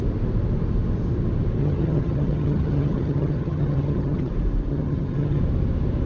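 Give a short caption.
Steady in-cabin driving noise of a Subaru Legacy BH5 wagon (2.0-litre flat-four) cruising: low engine hum mixed with tyre and road rumble.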